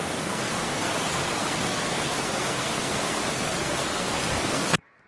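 Steady rushing noise of a heavy downpour and floodwater torrenting down a street, which cuts off suddenly about four and a half seconds in.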